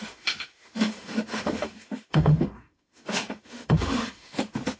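Wooden cabin floor plates being lifted and handled, knocking and clattering against the boat's woodwork, with two heavier thuds about two and a half and four seconds in.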